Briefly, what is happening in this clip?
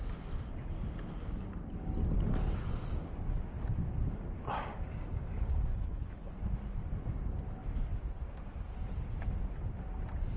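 Wind buffeting the microphone in gusts over choppy open lake water lapping around a small boat.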